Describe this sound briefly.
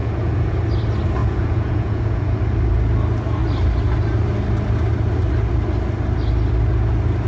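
Steady low rumble of distant road traffic.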